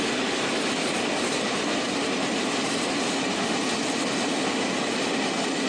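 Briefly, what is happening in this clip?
Freight train of flat wagons rolling past on a railway bridge.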